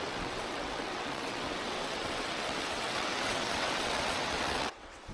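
Steady rushing of fast-flowing stream water, even and unbroken, cutting off sharply about four and a half seconds in.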